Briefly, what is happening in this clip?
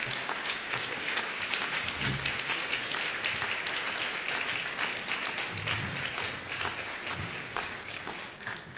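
Concert audience applauding.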